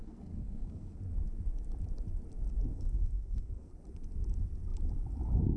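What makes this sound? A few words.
underwater water noise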